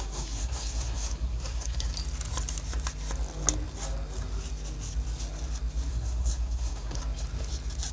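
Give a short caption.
Tissue rubbing and scraping over a phone's screen frame while it is handled, with small clicks and two sharper knocks. A steady low hum runs underneath.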